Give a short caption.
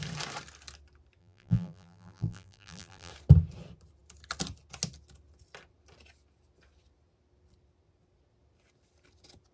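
Clear plastic packaging bags crinkling and rustling as they are handled, broken by several sharp taps of paper boxes and cards being set down on the table.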